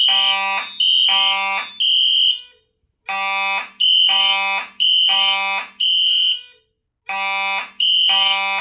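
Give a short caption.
Fire alarm horns on linked Simplex panels sounding in alarm, in the temporal-three pattern: three short blasts, a pause, and again, repeating. At least two horns are heard, blasting out of step with each other.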